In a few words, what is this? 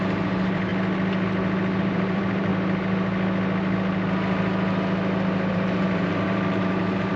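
tractor engine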